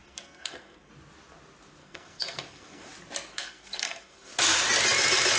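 Light clicks as the front-panel push buttons of a Hyundai HAT12 air circuit breaker are pressed, then about three-quarters of the way in a sudden loud start of the breaker's motor, running steadily with a high whine, typical of the motor operator recharging the closing spring.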